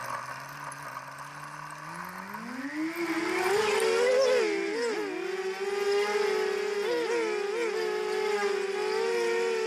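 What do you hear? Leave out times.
Racing quadcopter's brushless motors and propellers.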